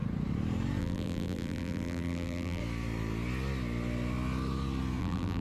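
Bajaj Dominar motorcycle's single-cylinder engine held at steady revs under load as it pushes through deep mud, with a brief rise and dip in pitch a little past the middle. The sound cuts off suddenly at the end.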